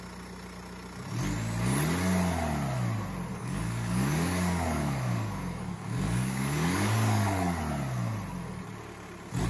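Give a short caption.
A straight-piped Volkswagen New Beetle's 1.9 TDI four-cylinder turbodiesel starting from cold and settling into a steady idle.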